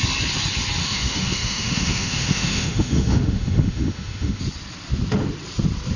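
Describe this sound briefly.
Automatic wood-turning lathe cutting a spinning wooden blank into a pestle, with a rough cutting noise.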